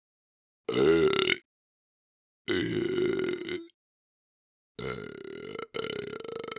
Sound effects > Other
Burps - Open Mouth & Closed
We're seeking contributors!
blurp, disgusting, burp